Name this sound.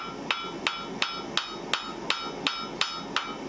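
hammer on anvil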